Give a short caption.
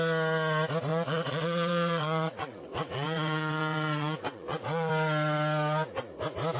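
Two-stroke chainsaw bucking logs.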